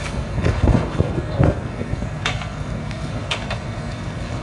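Steady hiss of water spraying over a trampoline, with several dull thumps of bodies landing on the wet trampoline mat in the first two seconds and a couple of sharper knocks later.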